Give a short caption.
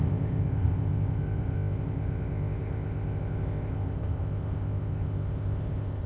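Truck engine and road noise heard from inside the cab while driving: a steady low drone whose pitch steps a couple of times.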